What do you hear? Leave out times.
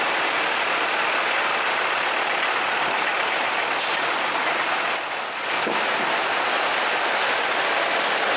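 Steady, even vehicle noise with no clear rhythm, horn or bell pattern.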